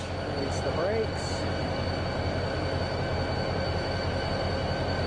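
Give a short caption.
Union Pacific diesel locomotive engine running steadily at close range.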